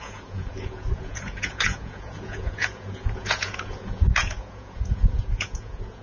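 Handling noise: about half a dozen irregular sharp clicks and light knocks over a low rumble, the loudest about four and a half seconds in.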